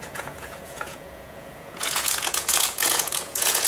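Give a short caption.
A thin plastic bag of small Daiso Puzzle Block pieces crinkling as it is torn open and handled.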